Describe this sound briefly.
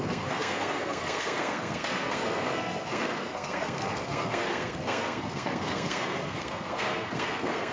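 Heavy hailstorm: a loud, dense clatter of hailstones pelting the ground and nearby surfaces, with countless small impacts running together.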